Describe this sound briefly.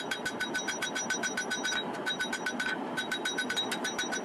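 Hand forging hammer striking a red-hot katana blade on a steel anvil while beveling the edge.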